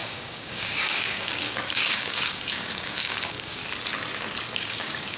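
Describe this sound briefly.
Water poured from a plastic scoop onto dry cement mix, with a steel trowel stirring and scraping through it: a faint run of short splashes and scrapes.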